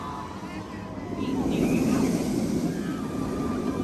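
Steel roller coaster train rushing past on its track, a rumbling roar that swells to a peak about two seconds in and then eases, with faint voices of people nearby.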